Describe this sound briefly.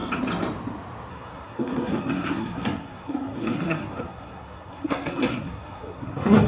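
Rope running through the pulleys of a canoe hoist as it is hauled in, in about seven separate pulls with short pauses between, lifting the canoe's weight.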